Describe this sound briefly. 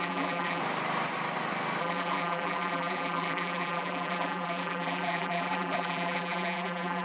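Small portable generator engine running steadily at about 3,100 RPM on gasoline vapor drawn through its carburetor, under the control of its governor.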